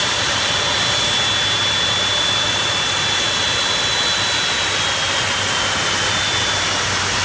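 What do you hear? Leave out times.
Boeing 747-400's four Rolls-Royce RB211 turbofans running at taxi power as the jet rolls past.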